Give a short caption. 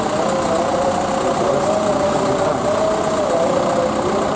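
Bus engine idling: a steady rumble with a slowly wavering drone over it.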